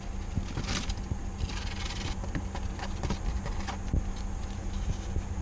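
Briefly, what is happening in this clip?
Wooden chopsticks clicking and knocking against a plastic salad bowl as a salad is tossed and sausage slices are added.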